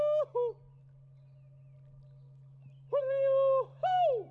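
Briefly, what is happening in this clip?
A voice gives two wordless alpine calls.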